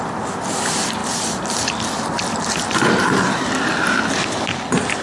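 Smoked brisket being sliced and handled on a cutting board: soft wet squishing and scraping of knife and meat, with a few sharp taps. The loudest tap comes near the end.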